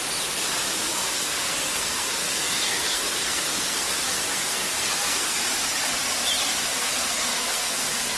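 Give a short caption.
Tall waterfall pouring down a rock face onto rocks: a steady, even rush of falling water.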